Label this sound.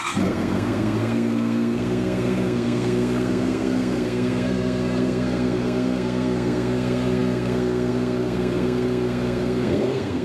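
motorcycle engine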